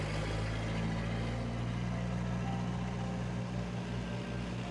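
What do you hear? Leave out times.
A vehicle engine running steadily.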